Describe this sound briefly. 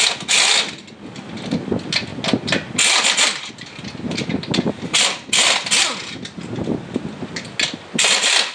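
Pneumatic impact wrench run in short bursts with pauses between, spinning already-loosened wheel nuts off a car wheel.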